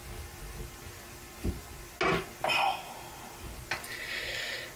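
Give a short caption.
Handling noise from a camera being picked up and moved: a few scattered knocks and rustles.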